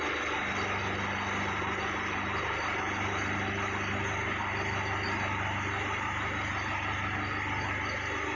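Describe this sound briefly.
Engine of the heavy machine moving the engineless Dynahoe backhoe, running steadily at low speed with an even hum.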